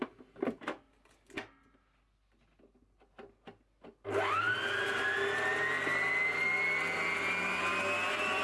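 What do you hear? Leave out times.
A few clicks and knocks as the tilt head of a Moulinex stand mixer is brought down over the bowl.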